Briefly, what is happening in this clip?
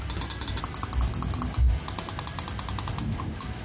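Logitech G502 Hero gaming mouse buttons being clicked, mostly as single sharp clicks pressed one after another.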